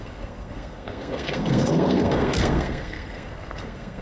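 Cargo door of a small box delivery truck sliding along with a rattle, then shutting with a sharp bang about two and a half seconds in.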